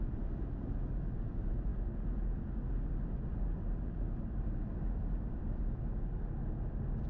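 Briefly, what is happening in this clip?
Car engine running steadily: a continuous low drone whose note shifts a little in pitch now and then.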